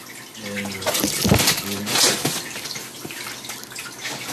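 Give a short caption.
A cardboard shipping box being set down and handled: a cluster of knocks and clatter.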